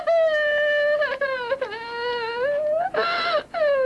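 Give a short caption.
A woman's long, high-pitched wail of dismay, falling in pitch and broken into several drawn-out cries.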